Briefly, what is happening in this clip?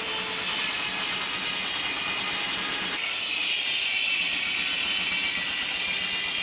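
Large circular sawmill blade, driven by a steam traction engine, whining as it cuts through a log.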